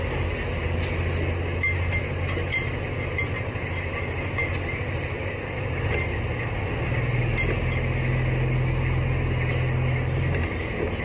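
A few sharp clinks against a glass mixing bowl as a whole raw chicken is handled in it, over a steady low hum that drops away near the end.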